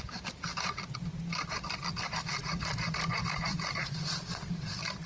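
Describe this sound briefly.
Dry leaf litter and twigs rustling, scraping and crackling as the forest floor is raked clear by hand, in irregular bursts with a few sharper snaps.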